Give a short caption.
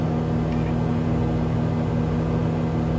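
GE over-the-range microwave oven running.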